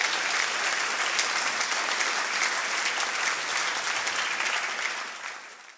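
Audience applauding, a dense clapping that fades out about five seconds in.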